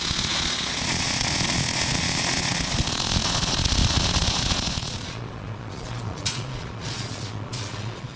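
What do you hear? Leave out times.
Wire-feed welding arc crackling and buzzing on the steel bottom plate of a skid-steer sweeper bucket as stitch welds are laid.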